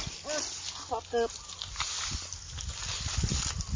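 A man's brief voiced exclamations, followed by low muffled thumps and rumble, loudest near the end, as his hands work through shallow mud and rice stubble.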